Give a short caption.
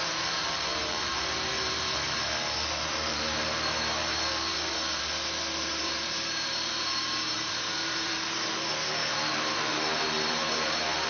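Esky King electric radio-controlled helicopter hovering: a steady whine of motor, gears and main rotor with many tones at once.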